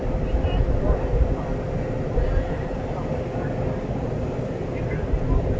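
Outdoor camera-microphone audio at a standing passenger train: wind rumbles on the microphone in gusts, with a steady faint hum beneath and faint distant voices.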